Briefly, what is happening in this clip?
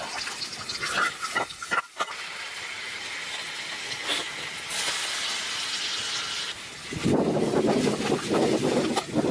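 Diced onion frying in hot fat in a metal pan over a wood fire.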